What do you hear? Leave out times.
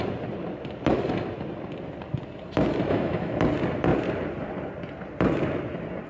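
Fireworks bursting overhead.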